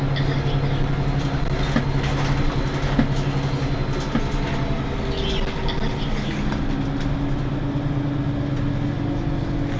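Diesel engine of a Mercedes-Benz Citaro G C2 articulated city bus running with a steady low drone. The note changes briefly about halfway through, and a few light clicks sound in the first half.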